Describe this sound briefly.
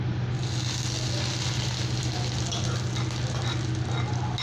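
A hot-oil tempering of mustard seeds and curry leaves sizzling as it is poured onto radish chutney in a steel bowl.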